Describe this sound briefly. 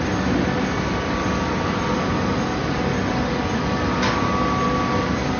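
Horizontal hydraulic baler running: a steady hum with several held tones from its hydraulic power unit.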